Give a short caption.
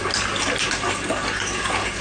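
Scattered small clicks, crackles and crunches of people eating fried chicken by hand, with faint handling noise between them.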